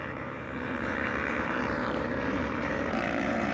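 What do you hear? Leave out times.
Several motocross dirt bikes running together as they climb a dirt hill track, their engines overlapping in a continuous buzzing drone that rises and falls.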